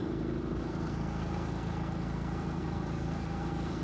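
Motorcycle engine running at a steady pace while riding, heard from the rider's seat; its note breaks and dips briefly near the end.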